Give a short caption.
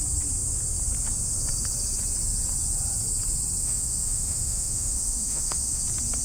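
Steady high-pitched insect chorus that runs without a break, over a low rumble of wind on the microphone.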